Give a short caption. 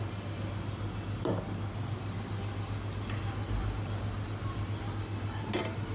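Coffee cups and stainless steel milk pitchers knocking and clinking as they are set down on a counter, about six separate knocks.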